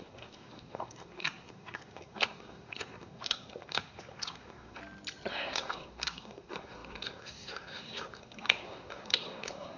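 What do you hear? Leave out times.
Close-miked chewing of bakso meatballs, with wet smacking and many sharp mouth clicks.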